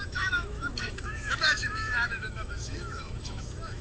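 Muffled film dialogue played from a television and picked up off the set's speaker, over a steady low hum.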